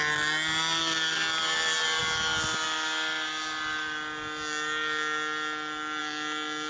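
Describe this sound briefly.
Rossi .53 two-stroke glow engine of a CAP 232 model aerobatic plane in flight overhead. It runs continuously.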